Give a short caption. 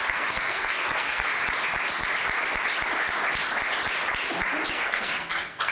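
Audience applauding.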